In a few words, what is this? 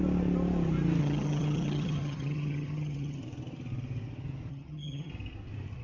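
vehicle engine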